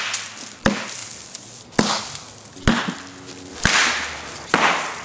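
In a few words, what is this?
crack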